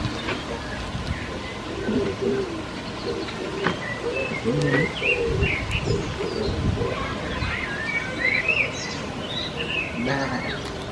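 Outdoor birdsong: short high chirps and whistles scattered through, with lower, repeated calls through the first half.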